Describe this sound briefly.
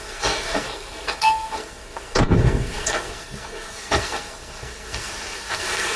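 Someone coming into a garage workshop.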